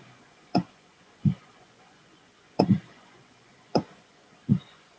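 Computer mouse clicking, about five single clicks spaced irregularly roughly a second apart, against near silence.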